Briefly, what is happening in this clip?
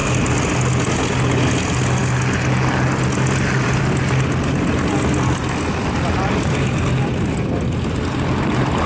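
Piston engines of a pair of Spitfire fighters running at high power as they take off and fly past, a loud steady propeller drone.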